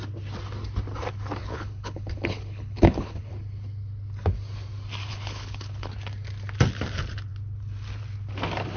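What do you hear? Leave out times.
A person clambering through an attic.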